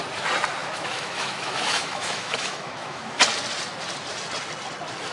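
Rustling outdoor noise with two sharp clicks, one just after the start and a louder one about three and a half seconds in.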